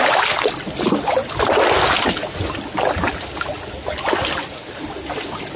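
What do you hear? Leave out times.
Water splashing and sloshing as a person moves about in a shallow stream, over the steady running of the stream.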